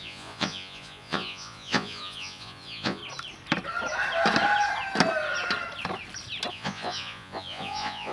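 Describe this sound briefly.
Chickens clucking and a rooster crowing, mixed with repeated sharp clicks and taps of a wooden spoon against a steel mixing bowl.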